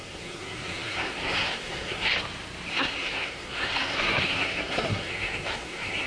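Outdoor ambience of faint, repeated high chirping, with two short sharp knocks about two and three seconds in.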